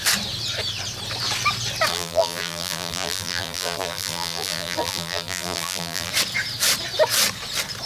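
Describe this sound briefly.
Large knife chopping a banana stem into thin slices on a wooden log.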